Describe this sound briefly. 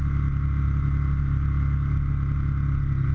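2004 Aprilia Futura's 998 cc V-twin engine, heard close up, running at a steady cruise.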